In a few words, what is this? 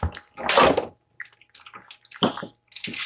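kitten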